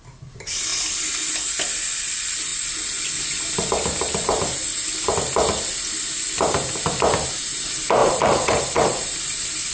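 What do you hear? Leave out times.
Bathroom faucet running steadily into a sink while hands are washed under the stream.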